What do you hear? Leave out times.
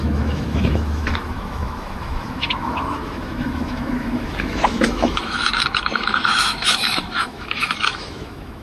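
Nylon straps on a Kriega Overlander-S soft pannier being undone by hand.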